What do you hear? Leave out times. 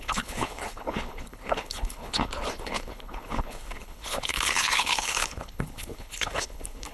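Close-miked eating: wet biting, chewing and smacking on glossy braised meat, a run of short sharp clicks.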